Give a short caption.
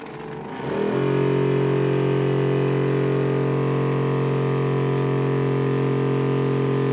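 Electric pump of a backpack sprayer switching on and running with a steady hum, feeding cleaning solution to a pole-mounted applicator.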